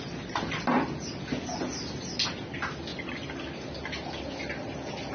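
Potting soil being scooped with a hand trowel into a plastic bucket, then a fern's root ball set into it: soft scraping and rustling with a few light clicks and one sharp knock about a second in.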